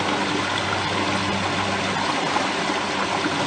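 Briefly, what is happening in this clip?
Small creek water pouring over a fallen log into a pool, a steady rush of running water.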